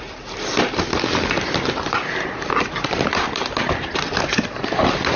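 A small cardboard box being opened and handled among plastic mailer packaging: irregular sharp crackles and crinkles of card and plastic, a few louder snaps among them.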